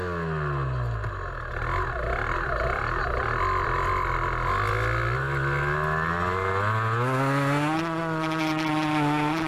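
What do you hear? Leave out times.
Yamaha DT125 two-stroke single-cylinder dirt bike engine running steadily under way.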